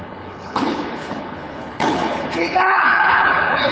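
Tennis ball struck by a racket: a fainter hit just under a second in, then one sharp crack of the near player's return about two seconds in. A man's voice follows right after.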